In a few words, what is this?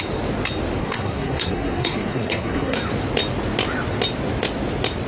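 hammer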